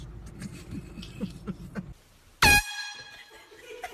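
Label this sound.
air horn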